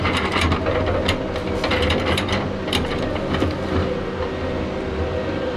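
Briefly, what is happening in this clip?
Tigercat 234B knuckleboom log loader's diesel engine running steadily while its grapple works the log deck.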